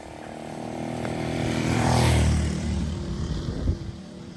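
A motor vehicle passes close by: its engine grows louder to a peak about two seconds in, then drops in pitch and fades away.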